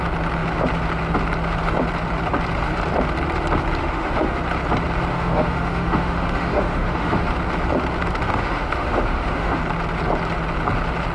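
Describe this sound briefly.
Rain tapping on a car's windshield and roof, heard from inside the moving car as a steady patter with many scattered sharp drop strikes, over a low steady hum of the car on the wet road.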